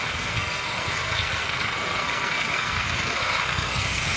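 Massey Ferguson tractor's diesel engine running steadily, getting a little louder near the end.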